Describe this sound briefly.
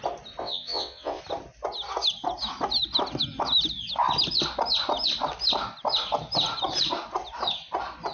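Newly hatched chicks peeping continuously in short, high, falling notes.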